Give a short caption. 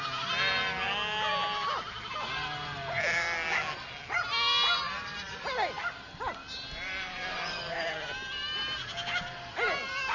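A herd of goats bleating, many overlapping wavering calls one after another.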